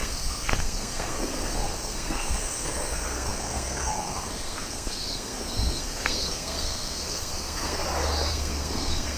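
Insects trilling steadily at dusk, with a repeating high chirp from about halfway on. A steady low rumble runs underneath, and a few sharp clicks, likely footsteps, come near the start.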